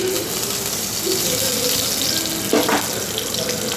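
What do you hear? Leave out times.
Sliced onion and curry leaves sizzling in hot oil in a clay pot as they are sautéed, a steady frying hiss.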